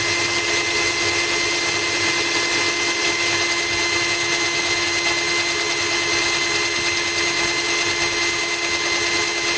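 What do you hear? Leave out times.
Cordless drill running steadily with a core bit grinding into a glass bottle, the cut kept wet by a trickle of hose water. The motor's whine stays at an even pitch throughout.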